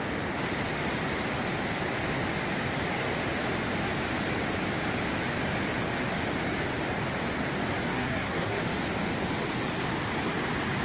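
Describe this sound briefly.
Raymondskill Falls, a tall tiered waterfall in heavy flow: a steady, loud rush of falling white water.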